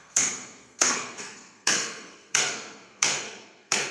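A hammer driving a nail into a wooden air-conditioner frame: six sharp blows at about three every two seconds, each ringing briefly.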